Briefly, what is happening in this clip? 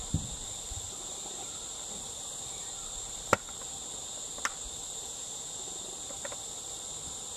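Steady, high-pitched chirring of an insect chorus, unbroken throughout, with a few brief knocks and two sharp clicks.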